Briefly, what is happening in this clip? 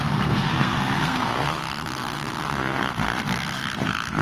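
Several racing quad engines at full throttle, their pitch swinging up and down as the pack accelerates past.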